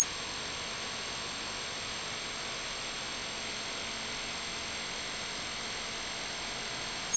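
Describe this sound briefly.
Steady 7525 Hz sine-wave test tone: a single high-pitched pure tone held unchanged.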